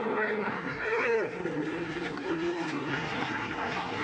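A steady engine drone whose pitch falls smoothly and slowly over about four seconds, over a constant background of outdoor noise.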